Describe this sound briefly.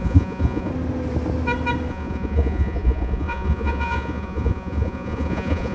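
Forklift running as it is driven.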